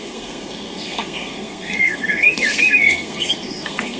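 Small birds chirping: a burst of short, wavering, high twittering calls about two seconds in, over a faint outdoor background.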